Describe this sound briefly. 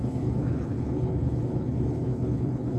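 Steady low machine hum with several fixed tones, a constant background drone, with a few faint small clicks scattered through it.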